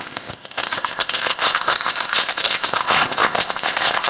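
Gold foil trading-card pack wrapper crinkling in the hands and being torn open: a quick, irregular run of crackles, loudest near the end.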